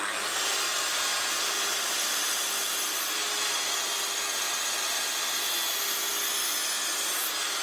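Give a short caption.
Sliding mitre saw cutting a housing into a block of timber, the spinning blade worked across the wood pass after pass to trench it out.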